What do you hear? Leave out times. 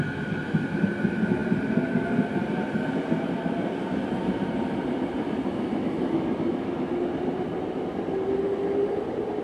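Tokyo Metro 05 series electric train pulling out, its traction motors whining in tones that rise in pitch as it gathers speed over a low rumble of wheels on rail.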